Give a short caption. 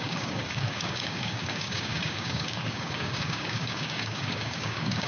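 Food sizzling on a small tabletop grill, a steady rain-like crackle with scattered faint pops.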